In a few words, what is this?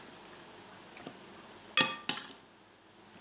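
spoon and dish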